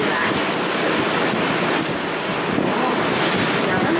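Wind buffeting the microphone over the rush of water from a sightseeing boat under way, a steady, even noise.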